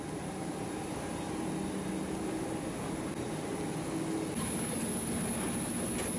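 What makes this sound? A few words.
aircraft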